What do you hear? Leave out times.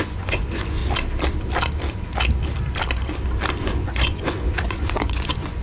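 Close-miked chewing of crisp, flaky baked meat-topped pastries: steady crunching and crackling.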